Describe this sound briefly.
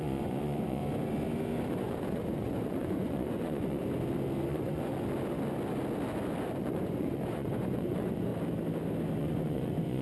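Stock 2012 Ducati 1199 Panigale's 1198 cc Superquadro V-twin at track speed. The engine note climbs, holds and drops again as the bike accelerates and eases off through corners. Heavy wind rush sounds over it.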